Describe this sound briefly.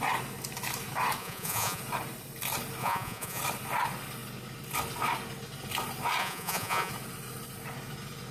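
Chef's knife chopping lettuce on a plastic cutting board.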